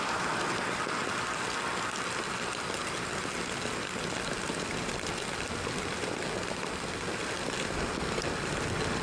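Small wood fire crackling in a stainless steel fire pit: faint, irregular pops and snaps over a steady soft hiss.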